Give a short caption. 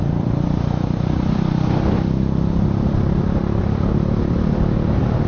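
Race kart's engine running hard, heard from a helmet-mounted camera with wind rush.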